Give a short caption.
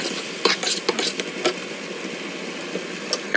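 Thick beef curry simmering uncovered in a nonstick wok, the gravy bubbling and popping in irregular crackles.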